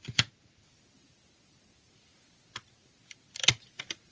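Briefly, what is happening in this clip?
A plastic CD jewel case being handled and opened: scattered sharp clicks and taps of the plastic case.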